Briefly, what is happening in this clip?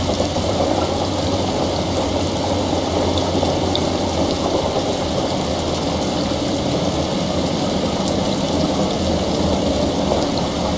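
Steady heavy rain with running water beneath it and the crackle of a fire.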